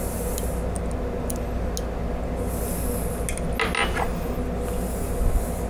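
Light metal clicks of steel lock picks and a tension wrench working in the keyway of a Codkey Locksys L52 cylinder. About four seconds in there is a short ringing metallic clatter as one pick is swapped for another.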